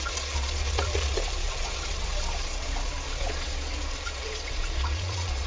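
Chopped tomatoes, fried onions and ginger-garlic paste sizzling in hot oil in a cooking pot: a steady hiss with a few small scattered pops over a low hum.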